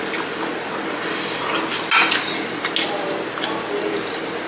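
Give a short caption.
Close-up crunching and chewing of fried pickles with a crunchy Flamin' Hot Cheetos coating: irregular crisp crackles as bites are taken and chewed, with a faint steady hum underneath.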